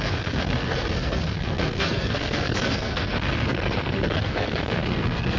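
Freight train of covered hopper cars rolling past close by: a steady heavy rumble of steel wheels on rail, with a few sharp clicks and clanks from the trucks.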